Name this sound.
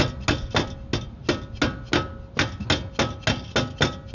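mallet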